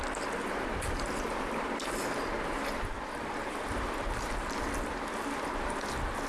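Eating sounds: rice and egg curry being mixed by hand and chewed, with irregular soft thumps and a few light clicks over a steady hiss.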